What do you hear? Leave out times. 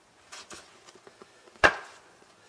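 Axe splitting firewood rounds on a chopping block.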